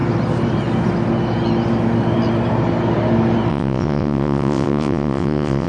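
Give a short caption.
A steady low engine hum with a couple of held tones, from the running machinery of a moored vessel. Faint bird chirps sound above it.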